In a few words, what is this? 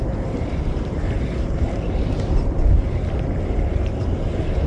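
wind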